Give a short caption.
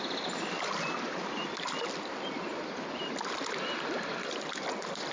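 Shallow stream water rushing steadily over a riffle.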